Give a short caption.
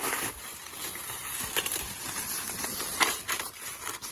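Dry, dead corn leaves and husks rustling and crackling as ears of Hickory King field corn are snapped off the stalks by hand, with irregular sharp snaps among the rustle.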